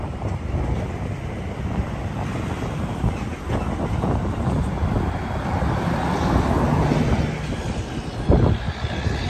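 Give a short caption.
Convoy of vehicles driving past.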